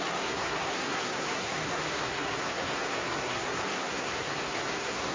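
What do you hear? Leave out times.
Heavy rain pouring down steadily on tiled roofs and wet pavement: an even, unbroken hiss.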